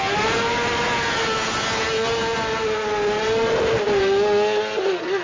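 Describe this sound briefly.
Osella PA21 JRB sports-prototype racing car accelerating hard uphill, its engine note climbing and dropping back again and again through the gear changes.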